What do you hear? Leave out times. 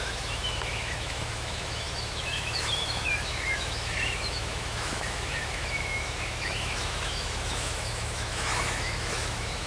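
Birds chirping and singing in many short phrases over a faint, steady low hum of a distant diesel tractor engine working across the field.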